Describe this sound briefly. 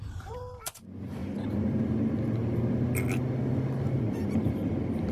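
Road noise and engine hum heard from inside a moving car.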